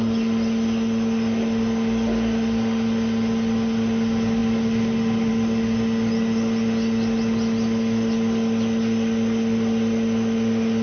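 Steady machine hum at one constant pitch with overtones, unchanging throughout.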